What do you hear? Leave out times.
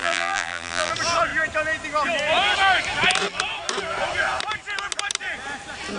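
Several voices shouting and calling out over one another, with a few sharp clicks among them.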